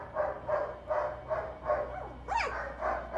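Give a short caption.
A litter of newborn puppies squeaking and whining.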